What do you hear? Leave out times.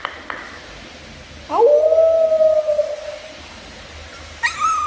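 A young puppy howling.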